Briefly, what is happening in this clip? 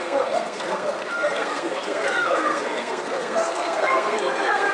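Footsteps of a large crowd of runners on a wet road, under a steady babble of overlapping voices from runners and onlookers.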